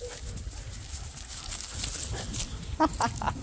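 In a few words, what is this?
laughter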